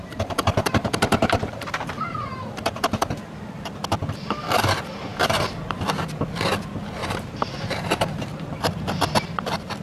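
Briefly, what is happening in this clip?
A #8, 20 mm carving gouge cutting into wood by hand.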